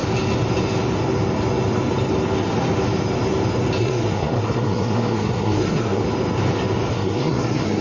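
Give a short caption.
Automated shrink wrap machine running: a steady mechanical whir and hum from the shrink tunnel and its roller conveyor.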